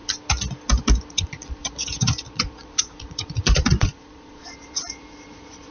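Typing on a computer keyboard: a quick run of keystrokes for about four seconds, then a few more keystrokes around five seconds in.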